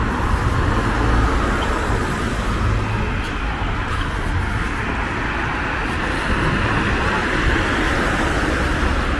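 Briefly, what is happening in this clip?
Cars passing on a city street, with steady traffic and tyre noise.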